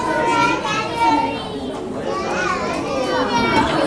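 Young children's voices chattering and calling out, many small voices overlapping.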